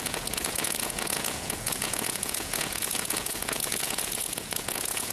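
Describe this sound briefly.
A 5-inch shell fountain firework spraying sparks.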